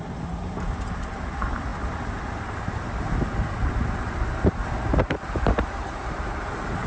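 Road noise inside a moving vehicle's cabin: a steady low rumble of tyres and engine. A few sharp knocks come about four and a half to five and a half seconds in.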